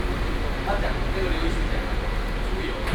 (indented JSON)
{
  "title": "Tongxiao Station, 苗栗縣通霄鎮 - At the station platform",
  "date": "2017-03-24 12:05:00",
  "description": "At the station platform, Train arrived",
  "latitude": "24.49",
  "longitude": "120.68",
  "altitude": "12",
  "timezone": "Asia/Taipei"
}